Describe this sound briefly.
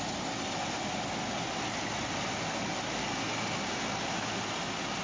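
Mini combine harvester running steadily while it cuts and threshes the standing crop: a constant engine drone over the clatter and rush of its cutting and threshing gear.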